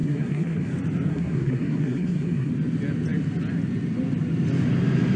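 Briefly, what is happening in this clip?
Steady traffic rumble on a city street.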